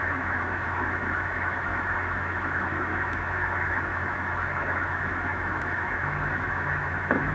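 Steady hiss and low electrical hum from an open microphone line, with one faint click near the end.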